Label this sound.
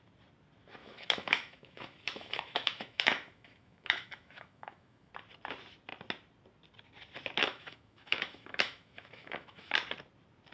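plastic bag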